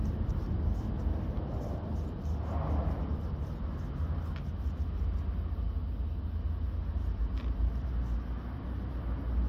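Hand wet-sanding of the painted rear door panel of an Audi A6: repeated rubbing strokes of the pad on wet paint, over a steady low rumble that is the loudest part.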